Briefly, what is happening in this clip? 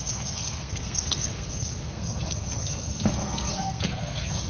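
Outdoor ambience.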